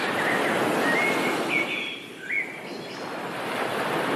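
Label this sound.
waves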